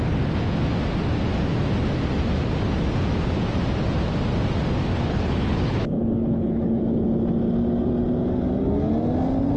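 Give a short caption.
Heavy wind roar on the microphone at high speed, cut abruptly to a car engine pulling hard under full acceleration: its note rises, drops back at an upshift and climbs again slowly. The wind roar cuts back in.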